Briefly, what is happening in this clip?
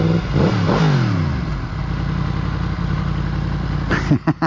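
Yamaha FZ-10's crossplane inline-four engine running at a steady speed.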